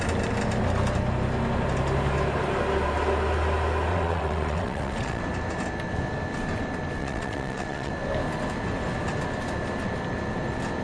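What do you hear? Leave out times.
Inside a Scania OmniCity bus under way: the diesel engine drones low, its note changing several times as the bus pulls away and slows, over road noise.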